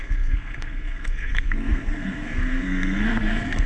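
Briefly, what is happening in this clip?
KTM SX 150 two-stroke single-cylinder motocross engine at race pace, heard from on board. It revs up and down again and again through the gears as the bike accelerates and backs off over the track.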